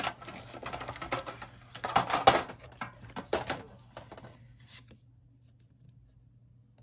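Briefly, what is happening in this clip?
Hands rummaging through a metal tin of trading cards.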